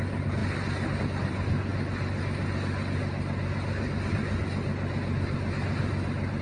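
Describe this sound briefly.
Boat engine running steadily under way, heard on board as an unbroken low drone.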